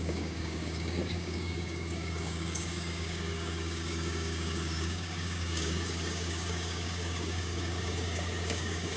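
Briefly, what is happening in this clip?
A heavy earthmoving machine's diesel engine running steadily at a constant pitch.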